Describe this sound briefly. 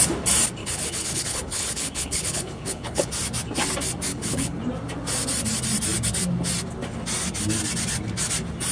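Aerosol can of spray lacquer hissing in repeated short bursts as a finish coat goes onto wooden game boards.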